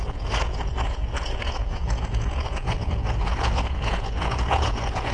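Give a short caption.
Wind buffeting the microphone: a steady heavy rumble with a gusty, uneven hiss over it.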